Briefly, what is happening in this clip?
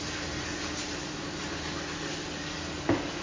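Onion-and-spice masala sizzling in a nonstick pot as it is stirred and sautéed down with a spatula, over a steady low hum.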